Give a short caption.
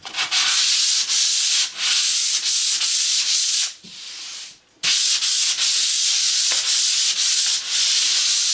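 Hand sanding with 220-grit sandpaper on a sanding block, rubbed back and forth over the dried first coat of gloss enamel on a painted wood track surface. It is scuff-sanding between coats.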